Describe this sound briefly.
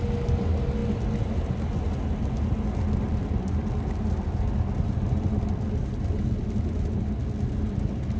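Steady road and tyre noise heard from inside a car's cabin at motorway speed on a wet road.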